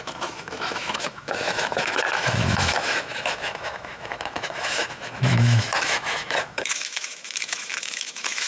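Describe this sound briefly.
Thick origami paper crinkling and rustling in irregular crackles as hands fold and press a densely pre-creased sheet into its twist pattern.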